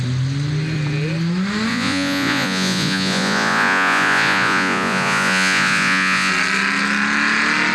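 Two drag-racing cars' engines revving hard at the start line, their pitch climbing and dropping several times as they launch and accelerate away down the strip, with some tyre squeal.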